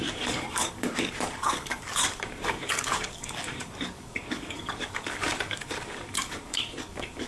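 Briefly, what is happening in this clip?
Close-up chewing and biting of loaded nachos: tortilla chips, lettuce and crunchy jalapeños crackling between the teeth, with wet bites throughout.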